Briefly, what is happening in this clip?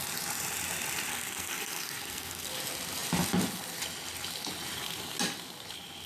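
Liver steaks sizzling steadily as they sear in a little oil in a frying pan, with a few sharp clicks of a metal fork against the pan as the steaks are turned.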